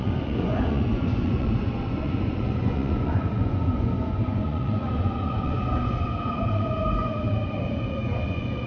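Seoul Subway Line 2 electric train pulling into the station and slowing, with a steady low rumble of wheels on rail. Over it run several whining tones that slowly fall in pitch as it slows.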